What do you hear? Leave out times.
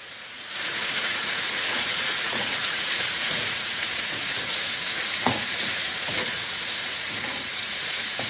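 Chicken breast pieces sizzling in hot oil in a nonstick frying pan while being stirred with a wooden spatula.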